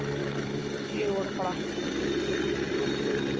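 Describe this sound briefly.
Helicopter at a mountain helipad: a steady engine whine with rotor noise.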